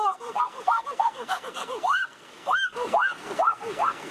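A man's rapid, high-pitched wordless yelps, each note rising and falling in pitch, about five or six a second, with a brief pause about two seconds in.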